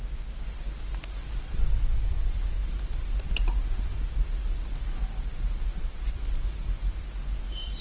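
Computer mouse buttons clicking, about seven short clicks every second or so, some in quick pairs, over a low steady hum.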